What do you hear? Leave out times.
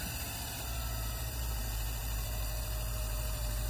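Subaru WRX's turbocharged flat-four boxer engine idling steadily with the bonnet open.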